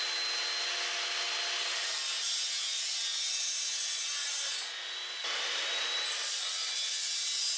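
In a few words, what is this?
chop saw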